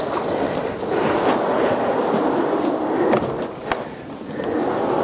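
Black plastic tub loaded with hay dragged scraping across a concrete barn floor, with two sharp knocks a little over halfway through.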